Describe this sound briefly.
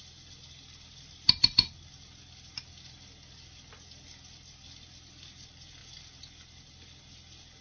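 Hush puppy batter frying in hot peanut oil, a steady sizzling hiss.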